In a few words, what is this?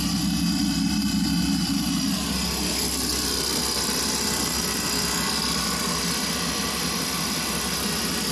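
feed extruder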